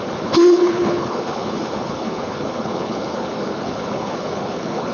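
A narrow-gauge steam locomotive's whistle gives one short, sharp toot about half a second in, over a steady background hiss.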